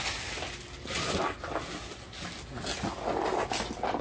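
Clear plastic packaging bags crinkling as they are picked up, with a cardboard box being handled: irregular rustling and crackling.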